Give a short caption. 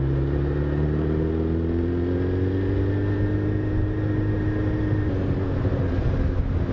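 Suzuki Hayabusa inline-four engine running under the rider at town speed, its pitch rising and falling with the throttle, mixed with wind and road noise.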